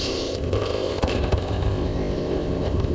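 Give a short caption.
Sport quad's engine heard from on board.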